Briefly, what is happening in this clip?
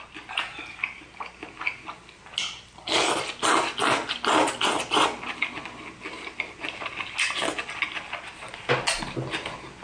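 Eating soup from a ceramic bowl: a metal spoon clinks and scrapes against the bowl again and again, with chewing between spoonfuls.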